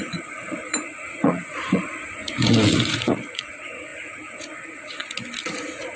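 Metal gear-pump parts being handled on a workbench covered with newspaper: a few light knocks and clinks, and a short noisy clatter about two and a half seconds in, over a steady background hum.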